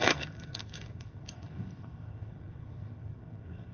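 Foil wrapper of a Bowman Chrome baseball card pack torn open and crinkled, a short run of crackles in the first second or so that dies away, then near silence.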